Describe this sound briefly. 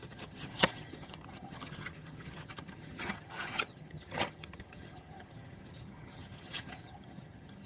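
Handling noise from a cardboard oil pastel box and its clear plastic tray: scattered clicks and taps.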